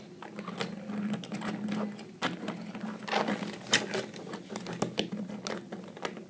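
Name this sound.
toy car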